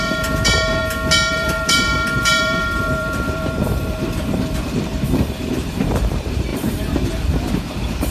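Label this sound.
steam whistle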